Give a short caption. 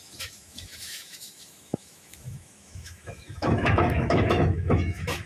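Heavy steel rear brake drum and wheel hub of a Bharat Benz 2523C truck being fitted back onto the axle.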